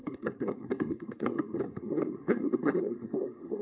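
Doppler audio from a Toshiba ultrasound scanner: the fetal heartbeat of an 18-week fetus, a rapid whooshing pulse coming about two to three times a second.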